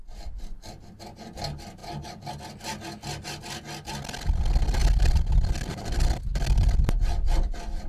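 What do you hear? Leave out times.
Large hacksaw cutting through a metal coolant pipe. The strokes come in spells.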